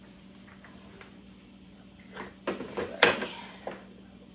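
A few knocks and clatter of small objects being handled on a desk, as the eraser is searched for. They are loudest about three seconds in, over a steady low hum.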